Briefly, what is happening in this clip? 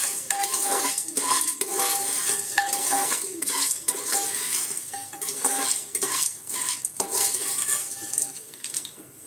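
A ladle scraping and clinking against an aluminium pressure-cooker pot as popcorn kernels are stirred in hot oil, with the kernels rattling and a faint sizzle.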